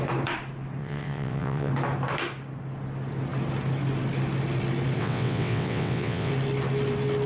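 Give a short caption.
Road bike being pedalled on a Tacx Neo direct-drive smart trainer: chain and drivetrain running steadily over the trainer's hum.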